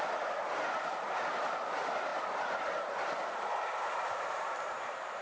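Passenger coaches of a train rushing past close by, their wheels clicking over the rail joints. The rush fades near the end as the last coach goes by.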